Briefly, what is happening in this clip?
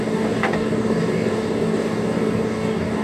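Mercedes truck diesel engine idling steadily.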